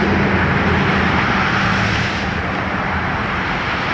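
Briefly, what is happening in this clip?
Outdoor vehicle noise.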